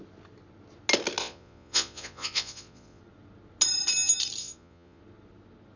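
Weapons dropped onto a tiled floor: a few hard clattering impacts, then about four seconds in a metal object lands with a brief bright metallic ring.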